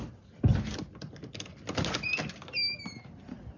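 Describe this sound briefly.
Footsteps and a door being handled: a series of knocks and thumps.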